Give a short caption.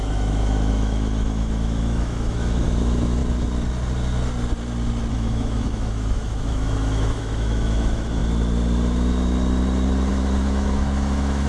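BMW R 1250 GS HP's boxer-twin engine running under way on the move. Its pitch rises and falls slowly as the throttle opens and closes through the bends.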